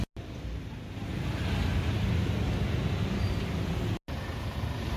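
Steady outdoor street noise, mostly a low traffic-like rumble with a light hiss above it, broken by two brief silent gaps.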